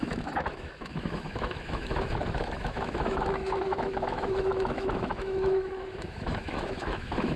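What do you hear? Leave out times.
Mountain bike riding over a rocky trail: steady wind rush on the microphone with tyre noise and knocks and rattles from the bike over the stones.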